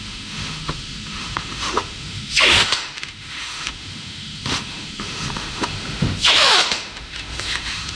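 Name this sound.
masking tape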